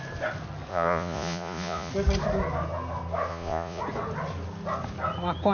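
Men talking in Portuguese, with a dog barking in the background.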